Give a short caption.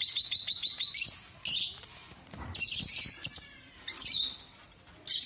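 A flock of Fischer's and lutino lovebirds chattering with shrill, rapid chirps and squawks.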